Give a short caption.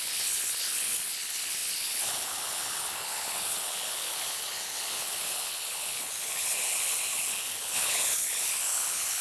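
Air-powered automotive paint spray gun hissing as it sprays basecoat onto a truck bedside panel, a steady high hiss of air and atomised paint.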